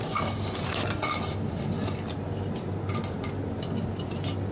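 Fresh flat beans and peas dropping from a ceramic bowl into an aluminium pressure cooker, with light clinks of the bowl and vegetables against the pot. The clinks come mostly in the first second and a half, then only faint scattered ticks.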